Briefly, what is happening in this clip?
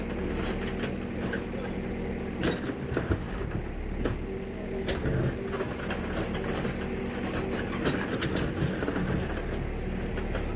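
Backhoe loader's engine running steadily while the backhoe arm digs, with scattered clanks and knocks from the bucket and arm.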